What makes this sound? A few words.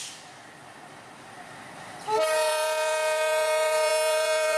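train horn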